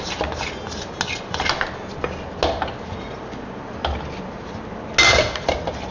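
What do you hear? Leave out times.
Utensils scraping and knocking against a metal wok and a stainless steel pot while sticky radish-cake batter is transferred: irregular clinks and scrapes.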